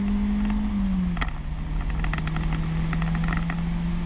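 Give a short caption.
Nissan Sentra's GA16DE 1.6-litre inline-four heard from inside the cabin while driving, over a steady deep road rumble.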